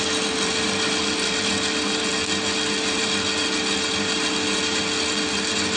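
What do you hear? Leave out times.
Santoker R6 6 kg gas-fired drum coffee roaster running with a steady hum from its drum and fan, while the beans crackle in first crack, the pops growing denser.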